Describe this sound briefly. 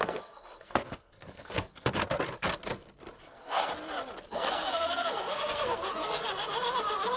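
Small RC rock crawler climbing concrete rubble.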